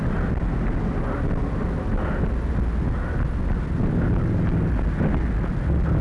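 Loud, steady low rumble of wind buffeting the microphone of a handheld camera carried at a running pace.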